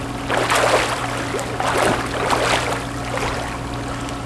Soundscapes > Urban
AMBSea-Summer Sunrise Swim in Condo Pool, splashing, AC hum QCF Gulf Shores Alabama Zoom H3VR
Early morning solo swim in pool in condo beach house complex courtyard - AC Hum, birdsong (Geolocation note: Map doesn't show complex on map, newer construction)
AC-Hum, condo, pool, summer, swimming